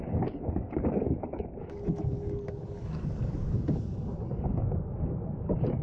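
Wind buffeting the microphone in gusts, over water slapping around a jet ski's hull, with a few light knocks as a tautog is handled in the footwell. A brief steady tone sounds about a third of the way in.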